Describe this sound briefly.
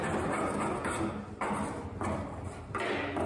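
Stainless steel wax melter tank being worked on by hand: several sharp knocks.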